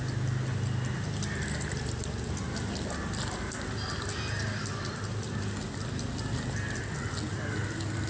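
A hand mixing thick gram-flour batter in a steel bowl: wet, irregular squelches and small clicks, over a low steady hum.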